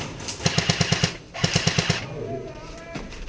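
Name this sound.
airsoft rifle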